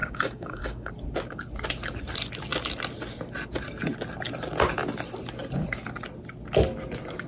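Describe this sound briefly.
A person chewing and crunching a tortilla chip dipped in guacamole, with many small crunches and mouth clicks.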